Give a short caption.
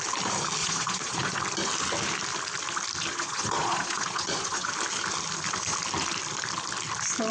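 Thick chicken gravy simmering and sizzling in a steel pot while a metal spoon stirs it.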